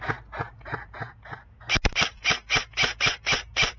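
Footsteps running through dry leaf litter and brush, about four crunching steps a second, getting louder and harsher about two seconds in, with one sharp crack.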